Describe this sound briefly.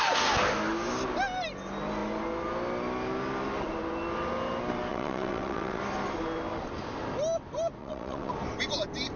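Heavily modified 2008 Nissan GT-R R35's V6 under hard acceleration, its note climbing through the gears and dipping briefly at each upshift.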